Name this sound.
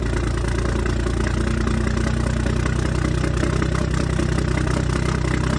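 diesel engine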